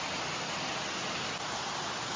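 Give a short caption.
Steady rushing roar of a waterfall and the water cascading over rock.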